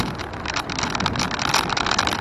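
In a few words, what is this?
siren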